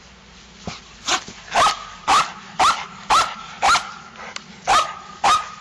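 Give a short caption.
A young Malinois-cross dog barking at the helper in protection training.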